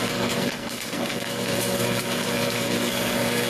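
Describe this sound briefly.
Scattered light knocks and clatter of steel parts being handled.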